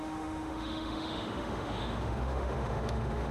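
Small single-cylinder petrol engine with a MAX-TORQUE torque converter running, a steady low rumble that grows louder in the second half, with one light click about three seconds in.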